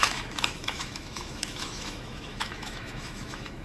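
Small crackles and clicks of a lipstick's plastic-wrapped packaging being picked open by fingers, busiest in the first second and then sparse.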